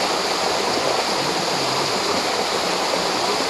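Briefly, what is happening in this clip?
Steady rush of a waterfall and its stream, an even hiss of running water.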